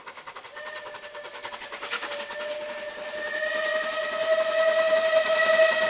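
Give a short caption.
Steam locomotive approaching, its exhaust growing louder.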